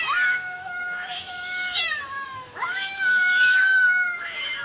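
Two cats facing off and yowling at each other: long, drawn-out, wavering cries, about four in a row with short breaks between them, the warning calls of a cat standoff.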